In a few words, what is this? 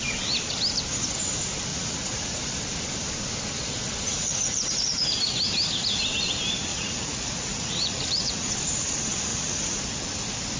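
bird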